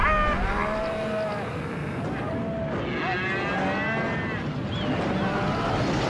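Cattle mooing: a few drawn-out calls over a steady hiss.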